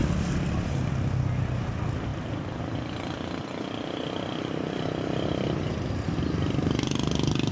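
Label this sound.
road traffic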